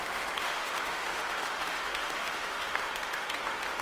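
A large congregation applauding in a church: steady clapping from many hands.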